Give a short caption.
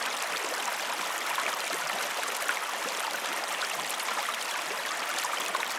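Steady flowing-water ambience like a running stream, an even rushing sound with fine crackles and no breaks.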